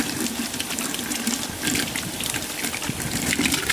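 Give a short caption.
Water running from an outdoor tap and splashing into a wok as it is rinsed and washed by hand.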